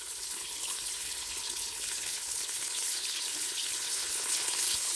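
Sliced onions frying in hot oil with a steady sizzle, stirred with a wooden spatula.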